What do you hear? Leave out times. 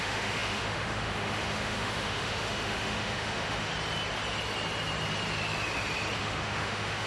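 Steady low mechanical hum with a faint thin high whine that drifts slightly in pitch.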